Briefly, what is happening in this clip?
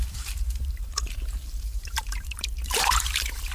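Water dripping and sloshing in an ice hole as a seal pup moves in it.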